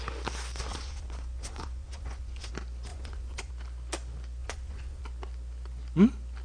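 Close-miked chewing of a mouthful of tangsuyuk (Korean sweet-and-sour fried pork): a run of small, wet mouth clicks, with a brief hum of voice about six seconds in. A low electrical hum runs underneath.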